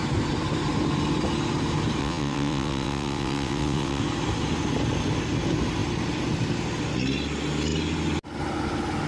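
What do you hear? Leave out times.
Diesel engine of a Kubota DC-105X crawler combine harvester running steadily as the machine drives across a rice field on its tracks.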